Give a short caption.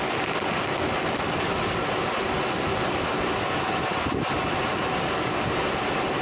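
Outdoor ambient noise: a steady hiss dotted with many small crackles and ticks.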